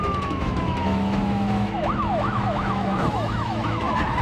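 Police car siren in a long wail, one slow rise and a long fall, then switching about one and a half seconds in to a fast yelp that warbles up and down about three times a second, over low car-engine rumble.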